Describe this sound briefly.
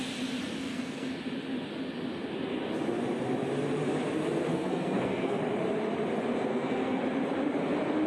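Metro train departing the platform.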